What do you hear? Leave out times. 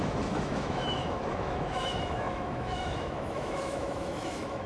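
A train running on rails.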